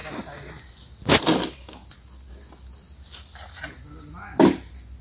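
Insects chirring steadily at a high pitch, with a few sharp knocks: a loud one about a second in and two more near the end.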